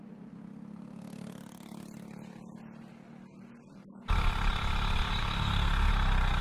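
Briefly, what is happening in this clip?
Briggs & Stratton 206 four-stroke single-cylinder kart engines as a pack of racing karts runs past.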